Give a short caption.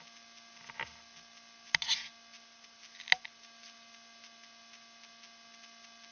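Steady electrical hum made of several held tones.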